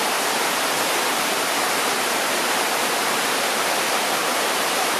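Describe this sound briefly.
Heavy rain pouring down, a steady, even hiss that does not change.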